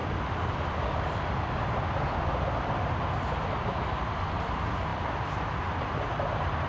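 Steady low rumble of vehicle engines, even throughout, with no separate knocks or tones.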